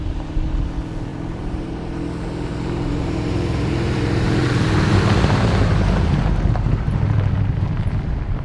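A 1966 Ford F250's 390 FE V8 running as the pickup drives up a gravel road and passes close by. The steady engine note gives way about halfway through to a louder rush of tyres on gravel as the truck goes by.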